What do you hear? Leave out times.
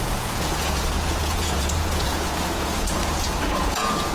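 Slices of bread brushed with butter and olive oil sizzling on a hot gas grill's grates.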